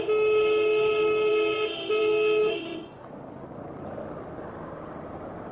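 Vehicle horn with two notes sounding together, blown twice: a long blast of about two seconds, then a shorter one. After it comes a steady hiss of heavy rain and wet-road traffic.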